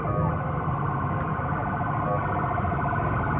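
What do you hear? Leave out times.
Several vehicle sirens sounding at once, overlapping and warbling, with a steady wash of outdoor crowd and street noise beneath.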